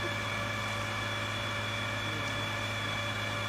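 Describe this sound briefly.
Fire engine's motor running at a steady speed to drive its water pump while the hose is in use: a constant low drone with steady high whining tones on top.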